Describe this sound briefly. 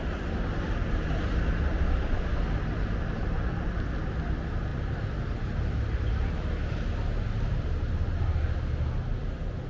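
Steady city street background: a low rumble of traffic with indistinct voices mixed in.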